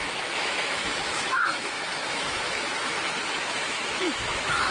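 Steady rushing of flowing stream water, with a brief, sharper sound about one and a half seconds in.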